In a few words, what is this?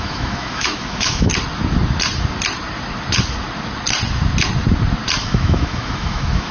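pneumatic sewing machine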